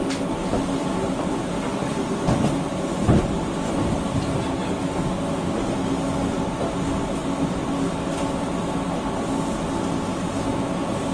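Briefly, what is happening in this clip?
NGT8B low-floor tram standing still, heard from inside: the steady hum of its onboard electrical equipment.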